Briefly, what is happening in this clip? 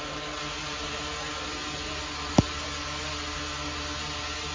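Steady whir of a quadcopter drone hovering, a hum of several fixed tones.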